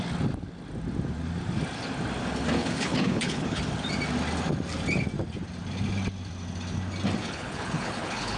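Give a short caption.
Pacific P16 off-road logging truck's Caterpillar C15 diesel engine pulling a long train of log trailers.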